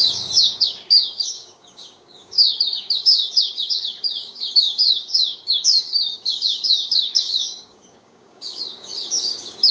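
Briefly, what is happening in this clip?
A Hume's white-eye (pleci auriventer) singing.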